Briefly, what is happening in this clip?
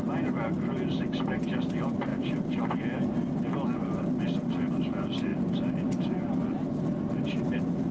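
Steady cabin noise of a Boeing 767-300ER airliner in cruise, the hum of engines and airflow heard from inside the passenger cabin.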